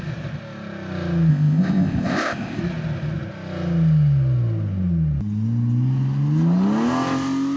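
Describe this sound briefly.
BMW E36 325i's 2.5-litre straight-six, running through a stock exhaust with the rear muffler gutted, revving up and down over and over, with several sharp climbs in pitch and long falls. Part of it is heard from inside the cabin.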